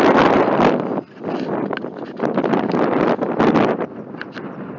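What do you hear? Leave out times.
Strong prairie wind buffeting the microphone.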